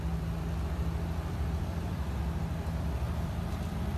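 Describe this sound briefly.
Heavy diesel engines of Indo Farm tractors and a combine harvester running hard under load as the tractors tow the combine out of soft ground where it got stuck.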